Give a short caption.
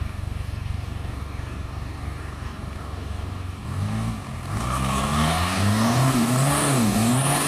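Four-cylinder 4J turbo diesel idling.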